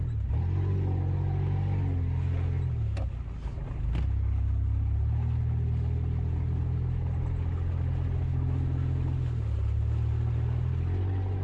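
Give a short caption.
Off-road 4x4's engine running as the vehicle drives a rough trail, heard from a camera mounted on the vehicle.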